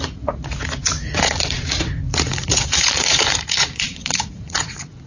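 Foil wrapper of a Pokémon Champion's Path booster pack crinkling and tearing as it is pulled open by hand, in a run of irregular rustles and crackles, loudest about two and a half seconds in.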